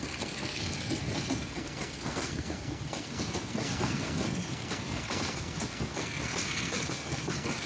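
Passenger train running along the track, its wheels clattering over the rail joints with a steady running noise, heard from an open carriage window.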